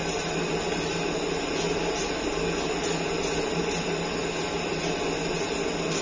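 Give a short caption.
Small kitchen knife paring a raw potato by hand, faint irregular scraping cuts over a steady low hum.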